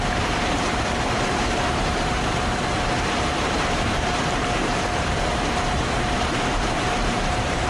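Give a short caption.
Fast, high river water rushing below a dam: a steady, even noise with a thin steady tone running underneath.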